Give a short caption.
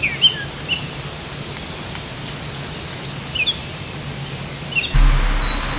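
Small songbirds chirping on and off over a steady background hiss and hum.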